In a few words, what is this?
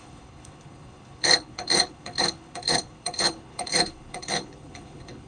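clamp lever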